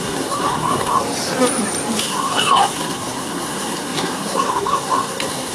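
Birds calling, short repeated notes in small clusters about half a second in and again near the end. A brief falling squeak about two and a half seconds in is the loudest sound.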